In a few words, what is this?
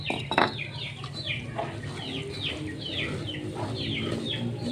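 birds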